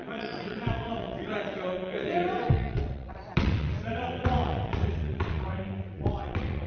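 A basketball bouncing a few times on a hardwood gym floor at irregular intervals, over steady chatter of voices.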